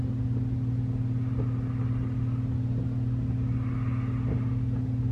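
Room air conditioner running with a steady low hum, with a few faint ticks.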